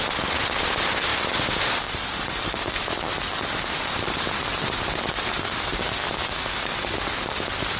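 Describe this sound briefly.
Heavy rain falling in a steady hiss that shifts in tone abruptly several times.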